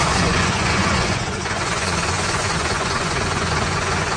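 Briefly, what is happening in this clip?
Heavy engine sound like a diesel tractor running steadily with a rapid even pulse.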